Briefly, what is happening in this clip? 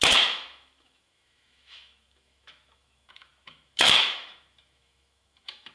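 Pneumatic brad nailer firing brads into pine crate slats.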